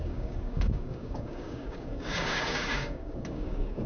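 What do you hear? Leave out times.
Potted plants being lifted and set down.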